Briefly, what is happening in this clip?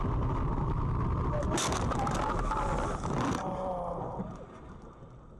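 Dashcam car driving at speed with steady road noise.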